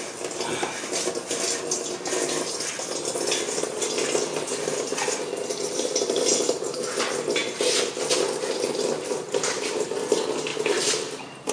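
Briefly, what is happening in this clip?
Engine oil pouring out of a Ford F-150's oil drain valve and half-inch hose into a drain pan.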